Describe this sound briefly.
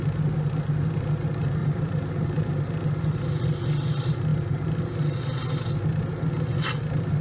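Wood lathe running with a steady motor hum while a hand-held turning tool scrapes and cuts into the spinning wood, the hiss of the cut coming and going.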